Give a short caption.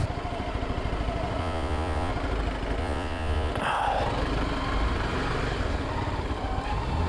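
Motorcycle engine running as the bike rides slowly.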